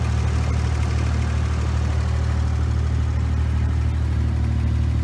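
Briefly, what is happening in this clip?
A passenger boat's engine running steadily, heard on board: a loud, even, deep drone.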